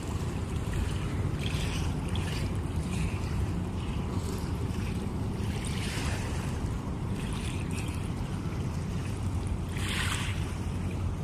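Riverbank ambience: a steady low drone of distant engines under wind, with brief soft hissing swells, the loudest about nine and a half seconds in.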